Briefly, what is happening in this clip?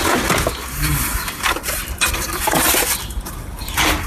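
Cardboard packaging rustling and scraping and plastic wrap crinkling as kettle-grill parts are unpacked from a shipping box, with scattered light knocks and clicks of the parts being handled.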